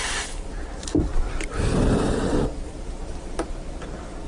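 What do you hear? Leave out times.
Aerosol freeze spray hissing in a steady jet onto the power supply's capacitors, chilling them to find the failing one.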